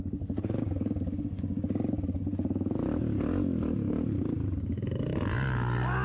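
Dirt bike engine running at low speed as it picks through rough woodland ground, with the bike rattling over bumps. About five seconds in, the engine note rises and holds steady.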